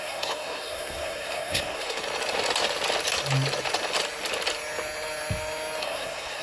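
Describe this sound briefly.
Battery-powered toy fishing game running: its small motor whirs steadily as the ponds turn, with steady tones that come and go, and a few sharp plastic clicks from the rods and fish.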